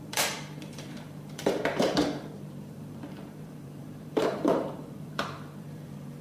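Sharp plastic clicks and knocks from the Narwal robot vacuum's clear dust collector tank being handled and slotted back into its compartment in the robot. The clicks come singly and in short clusters, a handful of times over several seconds.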